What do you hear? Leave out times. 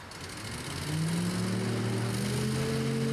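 Scag Tiger Cat zero-turn mower's engine running steadily under load.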